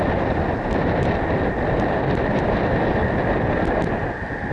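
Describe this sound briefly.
Steady wind noise buffeting the microphone of an action camera on a moving road bicycle.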